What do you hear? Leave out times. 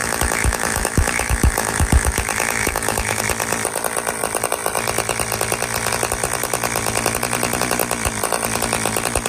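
Gordon Burford G.B. 5 5 c.c. model diesel engine running at speed on a test stand and driving a 12 x 4 nylon propeller, a rapid, even firing buzz.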